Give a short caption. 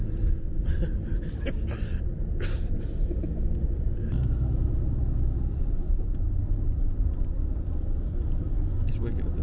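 Inside a moving FlixBus coach: a steady low rumble of engine and road noise.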